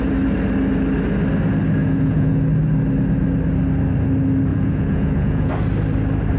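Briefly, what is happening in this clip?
AKN diesel railcar's engine running, heard from inside the passenger cabin as a steady drone with rumble beneath.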